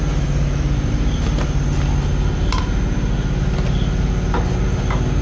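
Steady low hum of a gas burner on a low flame under a small steel pot of simmering tea, with a few faint ticks.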